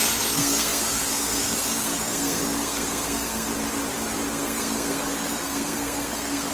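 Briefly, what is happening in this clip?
Water spray hosing down a kennel floor.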